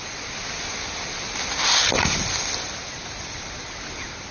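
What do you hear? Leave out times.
Reed and willow foliage rustling and brushing against the microphone in a few short bursts.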